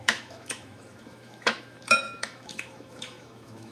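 Metal spoon clinking and scraping against ceramic plates and bowls: about eight sharp clinks, one a little past two seconds in ringing briefly.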